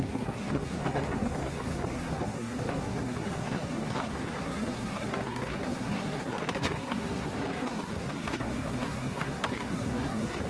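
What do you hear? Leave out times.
Tow boat's engine running steadily at speed, a constant hum, with wind buffeting the microphone and the rush of the churning wake behind the boat.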